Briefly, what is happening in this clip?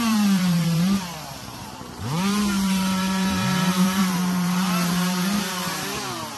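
Power saw cutting wood.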